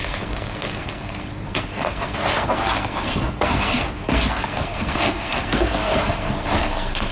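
A rolled diamond painting canvas being unrolled by hand on a table: faint rustling and crackling of the stiff canvas, with a few soft ticks and taps.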